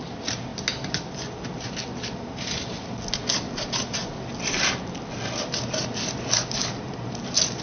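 Fillet knife rasping through a redfish's tough scaled skin and along its bones as a fillet is cut free: a run of irregular, scratchy strokes.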